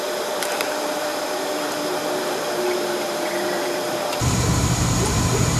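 Gas furnace running with a steady low hiss. About four and a half seconds in, a low hum comes in as the blower starts, switched on by the new fan-and-limit control switch. A single sharp click comes just before the end.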